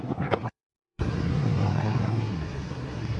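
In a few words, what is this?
engine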